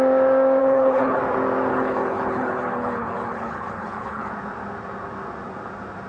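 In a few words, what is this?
car exhaust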